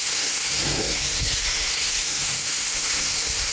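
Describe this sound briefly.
Food sizzling steadily on a hot, heavy enamelled plancha on a gas grill as tender wheat risotto warms and is stirred.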